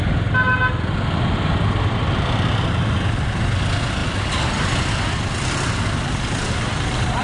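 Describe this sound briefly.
Busy street traffic, with vehicle engines running as a steady low rumble.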